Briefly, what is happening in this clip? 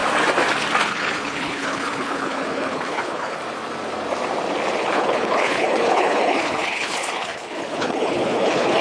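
Toyota Land Cruiser engine pulling the truck through a muddy puddle.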